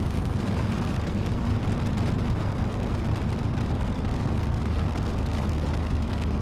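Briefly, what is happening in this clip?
Aeronca Chief's small air-cooled flat-four engine running in flight.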